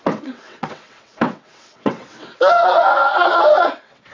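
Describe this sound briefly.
Someone striking a blanket-covered figure on a couch again and again.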